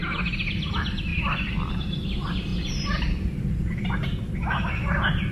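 Frogs croaking in a chorus, many quick pulsed calls overlapping and thickening near the end, over a steady low rush.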